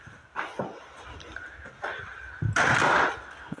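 A foot catching on clutter on a wooden floor: a loud, short scraping clatter about three seconds in as the walker trips, after a few faint knocks and shuffles.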